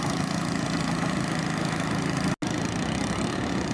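Boat engine running steadily on the river, with a brief dropout about two and a half seconds in.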